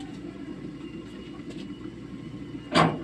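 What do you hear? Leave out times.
Steady low rumble of the stove under a lidded pan of pork simmering in soy sauce and vinegar.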